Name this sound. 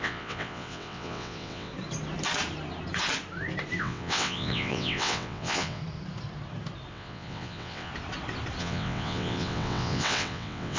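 knocking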